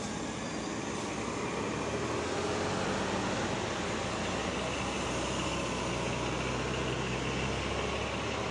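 Road traffic: a steady wash of tyre and engine noise from vehicles driving slowly past, with a low engine rumble that strengthens about two and a half seconds in.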